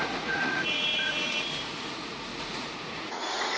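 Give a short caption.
Heavy quarry machinery, wheel loaders and a hydraulic excavator, running with diesel engine noise.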